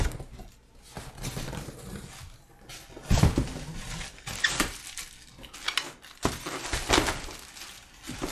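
Plastic packing wrap rustling and crinkling as it is pulled out of a cardboard box, in irregular handfuls. There is a dull thud about three seconds in and a sharp knock about six seconds in as the box and its contents are handled.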